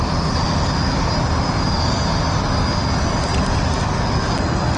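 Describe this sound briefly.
Steady low rumble of wind buffeting a head-mounted action camera's microphone.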